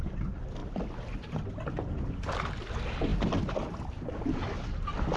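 Water lapping and slapping against a small boat's hull in irregular splashes, over a steady low rumble of wind on the microphone.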